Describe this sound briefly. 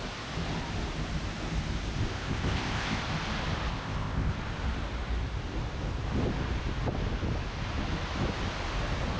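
Seljalandsfoss waterfall's water pouring down close by, a loud steady rush with no let-up, with wind and spray buffeting the microphone.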